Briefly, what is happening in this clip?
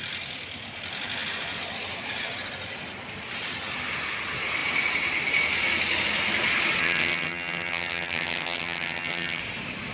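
Road traffic going by.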